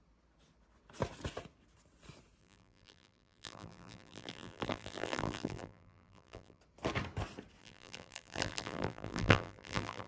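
Paper sheets rustling and crinkling as they are handled and leafed through, in several short bursts with quiet gaps between.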